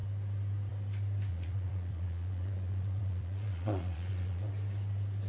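A steady low hum, with a few faint ticks and one soft knock about four seconds in.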